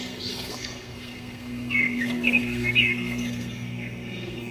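Songbirds chirping, with many quick arching chirps repeating and a few louder short chirps about two to three seconds in, over a steady low hum.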